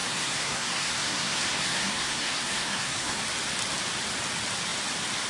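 Steady rain falling: an even hiss with no single drops or other sounds standing out.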